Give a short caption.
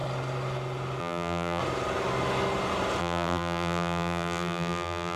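Farm stock diesel tractor engine running hard at a steady, unchanging pitch under load, pulling a weight-transfer sled.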